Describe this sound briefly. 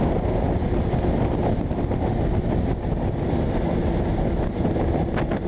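Kawasaki ZX-6R J1's inline-four engine running at a steady cruise under heavy wind rush on the bike-mounted microphone, with a faint engine note drifting slightly in pitch.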